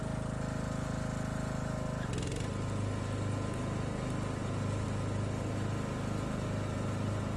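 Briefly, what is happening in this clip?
Riding lawn mower's engine running steadily.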